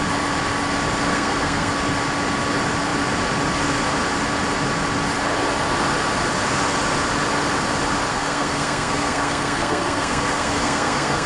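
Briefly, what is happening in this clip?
Radio-controlled FPV aircraft's motor and propeller running at a steady speed: a constant whine over an even rush of noise, with no change in pitch.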